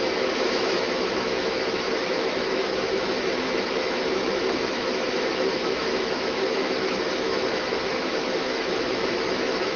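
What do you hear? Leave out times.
Ventilation system fan running steadily: an even rush of air with a constant hum.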